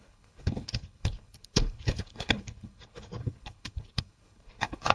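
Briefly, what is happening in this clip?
Kitchen knife cutting crucian carp fillets into portions on a plastic cutting board.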